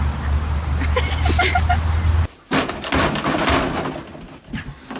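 A steady low rumble that cuts off abruptly about two and a half seconds in, then two loud sharp thumps about half a second apart, followed by a few quieter knocks.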